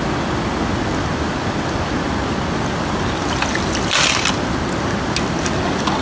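Steady rush of a shallow river flowing over stones. About three and a half seconds in comes one sharp clatter as a scoop of wet gravel is tipped into a plastic bucket, followed by a few lighter knocks.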